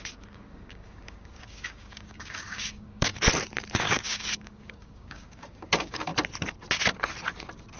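Irregular bursts of crackling, crunching noise close to the microphone, typical of a handheld camera being moved and rubbed. The engine is not being cranked and is not running.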